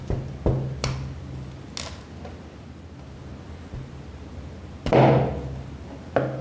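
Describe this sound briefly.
Pliers and side cutters clicking and clinking against the metal pins of a knife's handle scales as the pins are worked out. Sharp metallic clicks at irregular intervals, each ringing briefly: a few light ones early.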